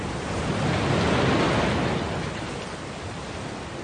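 Soft rain sound, a steady hiss that swells a little and then fades out near the end.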